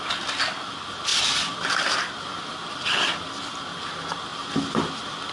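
Plastic protective film printed with the phone's specs being peeled off a smartphone screen and handled, in a few short rustling, crinkling swishes, with one light knock about four and a half seconds in.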